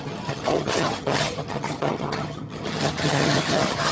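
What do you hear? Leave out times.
Cardboard toy box being pulled and pried open by hand: scraping and rustling of cardboard with several sharp cracks.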